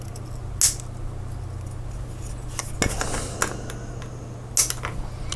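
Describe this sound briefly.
Flush side cutters snipping off the excess legs of 1N4007 diodes on a circuit board: a few sharp snips.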